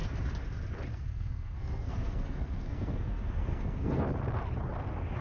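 Police pickup truck driving along a road, heard from on board: a steady engine and road rumble with wind buffeting the microphone, the gusts growing stronger about four seconds in.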